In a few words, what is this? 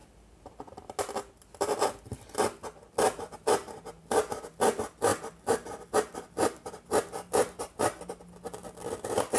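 hobby knife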